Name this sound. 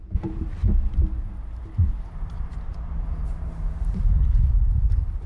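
knocks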